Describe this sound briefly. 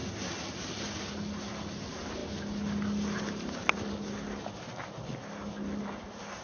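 Several dogs moving about on a dry dirt trail.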